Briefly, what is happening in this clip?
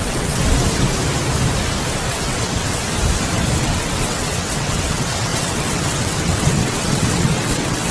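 Steady rain with low rumbles of thunder.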